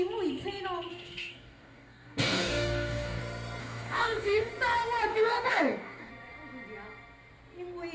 Beitou, Taipei - Taiwanese Opera
Taiwanese Opera, Zoom H4n + Soundman OKM II
北投區, 台北市 (Taipei City), 中華民國, 21 July 2013, 21:05